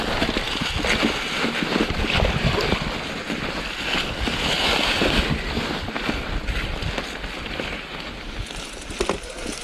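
Mountain bike rolling fast down a rough trail: a steady rush of tyre and wind noise on the microphone, broken by frequent rattles and knocks from the bike over the uneven ground. The noise eases off near the end as the bike slows.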